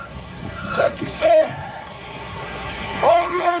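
Diesel engine of a Case backhoe loader idling steadily, with short shouted voices over it about a second in and again near the end.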